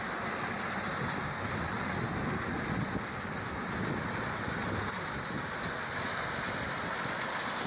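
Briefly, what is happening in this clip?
Tractor engine running under load while its front-mounted reaper's cutter bar and chain drive cut standing wheat.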